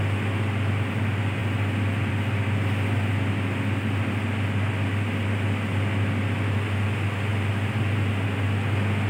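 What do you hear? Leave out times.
Steady low drone of a running machine, unchanging throughout.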